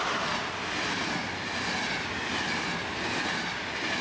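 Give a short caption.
Intercity train hauled by an FS E444 electric locomotive passing close by at speed.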